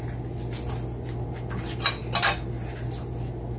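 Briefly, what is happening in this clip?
Kitchen handling sounds while a breaded chicken piece is dipped in beaten egg: faint rubbing and light clicks over a steady low hum.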